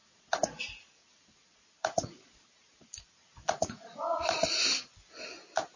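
Computer mouse clicking: about six sharp, separate clicks spread over the few seconds, with a short stretch of quiet voice about four seconds in.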